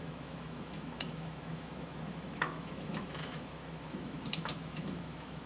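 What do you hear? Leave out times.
Sharp metallic clicks and ticks of a hex driver working the loosened brew-head bolts inside a La Marzocco Linea Mini espresso machine, about half a dozen scattered taps, over a low steady hum.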